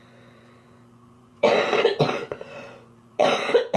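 A young woman coughing in two loud bouts of a few coughs each, about a second apart.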